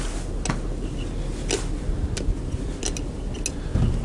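1967 Flohr-Otis traction elevator running: a low steady hum with about eight sharp clicks and ticks at irregular spacing, the loudest near the end.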